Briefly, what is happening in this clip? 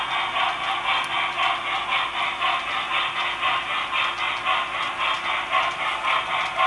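HO-scale model freight trains rolling along the track: a continuous clatter and rattle of the cars' wheels, with a quick, even pulsing.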